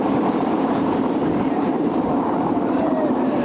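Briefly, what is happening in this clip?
Motor ship Oldenburg's diesel engine running steadily underway, a loud even drone, with the rush of the bow wave along the hull and wind on the microphone.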